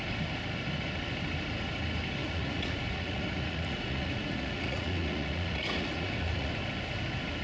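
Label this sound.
engine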